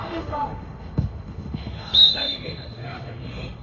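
Referee's whistle on a football pitch: one short, shrill blast about halfway through, the loudest sound here, over distant players' voices. A dull knock comes about a second in.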